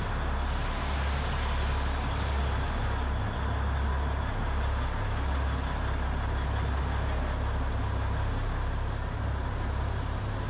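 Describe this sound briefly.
Narrow-gauge diesel locomotive of the Matheran toy train running as it pulls in and passes, with a steady low engine rumble as the coaches roll by. A few brief high squeals come through now and then.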